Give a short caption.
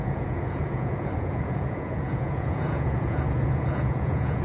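Steady drone of a semi-truck cab cruising at highway speed: engine and tyre noise on concrete pavement, even throughout.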